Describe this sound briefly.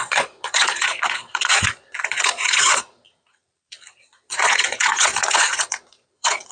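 Crinkly paper wrapper rustling and crumpling in several bursts as it is unwrapped by hand from a small plastic toy part.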